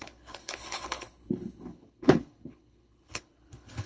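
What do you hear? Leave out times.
Scattered knocks, clicks and rustles of packets and plastic bins being handled on wire pantry shelving.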